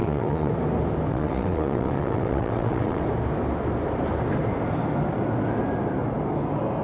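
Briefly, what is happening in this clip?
MTR M-Train electric multiple unit running through an underground station platform at speed without stopping: a loud, steady rush of wheels and running gear.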